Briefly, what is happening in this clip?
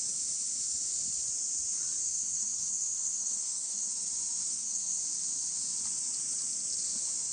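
Loud, steady, high-pitched chorus of insects droning without pause, its pitch shifting slightly a few times.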